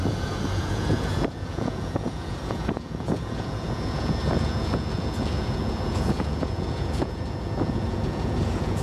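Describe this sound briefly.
Diesel locomotive under way, heard from its cab: a steady low engine rumble with the wheels clicking over the rails and a thin high whine at times.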